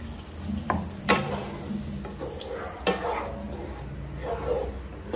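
Wooden spatula stirring and scraping a thin masala gravy in a kadai over the gas flame, with a few sharper knocks of the spatula against the pan, and a light sizzle from the fried masala, which has just had water added.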